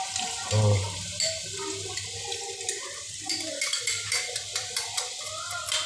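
Water poured from a glass into a pot of spice masala, then a spoon tapping and scraping against the glass tumbler in a quick run of light clicks from about the middle on.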